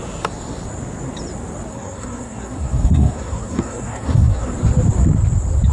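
Steady high-pitched insect trilling, like crickets, with a few irregular low rumbles over it in the second half.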